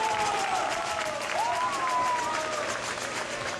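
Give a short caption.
Live game sound of a basketball being dribbled on a wood gym court, with players' and bench voices echoing in a large hall and a steady low hum underneath.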